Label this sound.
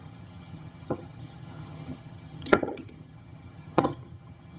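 rifle stock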